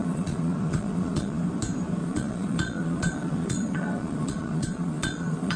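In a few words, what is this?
hammer on anvil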